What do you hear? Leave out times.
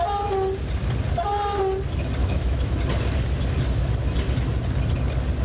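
Diesel-electric locomotive EGM621's engine running steadily, heard from the cab.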